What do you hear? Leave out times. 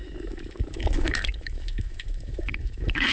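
Underwater sound picked up by a submerged camera: water rushing and bubbling unevenly, with scattered sharp clicks and knocks.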